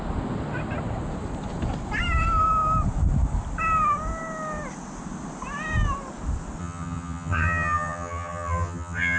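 A domestic cat meowing repeatedly, about six drawn-out meows one to two seconds apart, most falling in pitch at the end. Soft low thumps sound underneath.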